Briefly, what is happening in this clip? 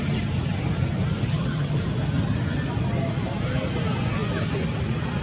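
A steady low rumble, like a distant motor, with faint voices in the background.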